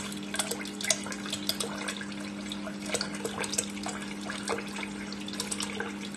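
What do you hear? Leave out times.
Water from a Brastemp side-by-side fridge's door dispenser running in a steady stream into a stainless steel pot, splashing and dripping, over a steady electric hum from the dispenser. The fridge's water reservoir is being flushed out after a water filter change.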